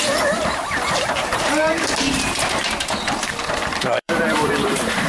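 Indistinct men's voices with scattered knocks from hoses and metal couplings being handled. The sound cuts out completely for a moment a little past three and a half seconds in.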